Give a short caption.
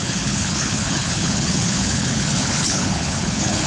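Steady low rumbling outdoor background noise, with a few faint high clicks and short chirps scattered through it.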